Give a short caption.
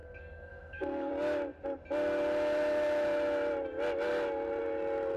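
Grand Canyon Railway 4960's steam whistle blowing.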